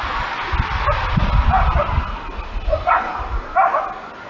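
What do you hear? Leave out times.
A dog barking in the distance.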